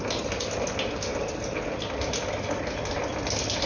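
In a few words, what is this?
draining coolant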